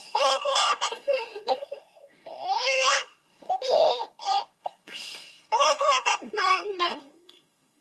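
A baby laughing in a run of short, high-pitched squealing bursts. The bursts stop shortly before the end.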